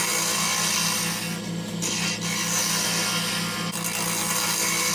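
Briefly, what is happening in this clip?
Wood lathe spinning a chokecherry log while a gouge cuts its side grain: a rough, hissing scrape that comes and goes with each pass, over the steady hum of the lathe.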